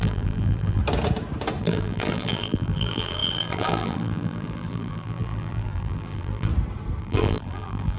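Metal baking tray clattering and scraping along the oven's rack runners, with a short high scrape before it knocks into place about three and a half seconds in, then the oven door shutting with a knock near the end, over a steady low rumble.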